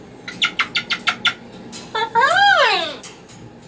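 A white cockatoo vocalizing: a quick run of about eight short chirps, then a long whining call that rises and falls in pitch, the loudest sound here, in a complaining mood.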